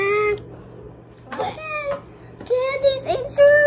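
A child's high-pitched wordless vocal noises in a puppet voice, three sounds in a row, the last one longer and held steady, with a meow-like quality.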